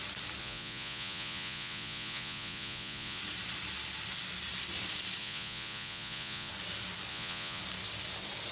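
Chopped French beans and capsicum frying in butter in a nonstick pan, stirred with a silicone spatula: a steady sizzle.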